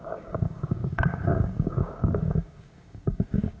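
Handling noise from a table microphone being lifted and passed along: a run of low bumps and rubbing with one sharper click about a second in. It settles briefly near the three-second mark, then a few light knocks follow.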